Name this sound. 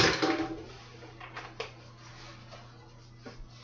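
spoon stirring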